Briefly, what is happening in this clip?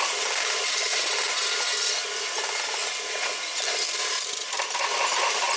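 Sped-up workshop noise from metalwork on a sheet-metal table: a fast, uneven clatter of clicks and rasping with little low end.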